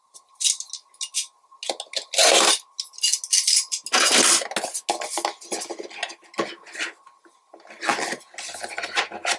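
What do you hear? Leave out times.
Handling and opening a cardboard trading-card hobby box: a box cutter slicing the seal, cardboard scraping and knocking as the box and its inner box are opened, with scattered sharp clicks.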